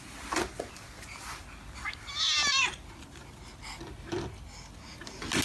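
A domestic cat meows once, a short wavering call, about two seconds in. Near the end, the loudest sound: a plastic water bottle knocked over, clattering on the wooden floor.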